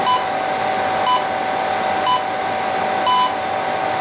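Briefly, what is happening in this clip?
Time-signal beeps from a modified-DCF77 AM-coded 25 MHz radio transmitter.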